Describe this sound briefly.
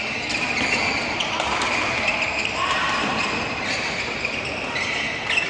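Badminton doubles rally in a large hall: sharp racket-on-shuttlecock hits, with shoes squeaking on the court mat.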